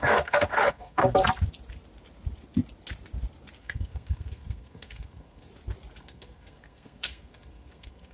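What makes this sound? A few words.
hand saw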